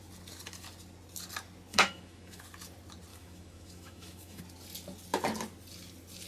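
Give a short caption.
Sparse kitchen handling sounds over a quiet room: a few light clicks and taps.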